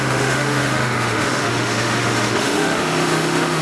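Small single-cylinder gas go-kart engine running steadily. Its speed rises a little about three seconds in.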